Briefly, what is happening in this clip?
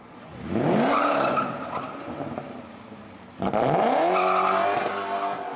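Modified car engine under hard acceleration.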